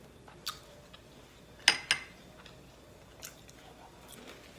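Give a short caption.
A person chewing buffalo wings and waffle fries close to the microphone, with soft wet mouth clicks and smacks at scattered moments.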